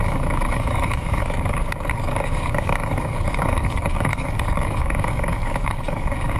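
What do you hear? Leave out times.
Off-road vehicle's engine running in a steady drone as it drives along a sandy trail, heard through a camera mounted on its hood, with a few sharp knocks from bumps or the mount.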